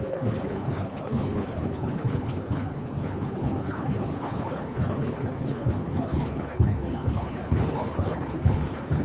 Place Emile Zola, Barjols, France - La saint Marcel 2019
Célébration du Saint Marcel patron protecteur de la ville
Celebration of Saint Marcel patron saint of the city